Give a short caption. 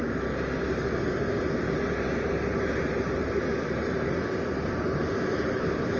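Airbus A320 jet engine running with a steady whine over a broad rush.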